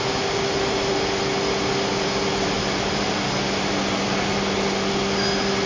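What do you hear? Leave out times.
Freedom Machine Tool Patriot CNC router machining a panel: a steady loud whir of the spindle and dust extraction, over a low hum.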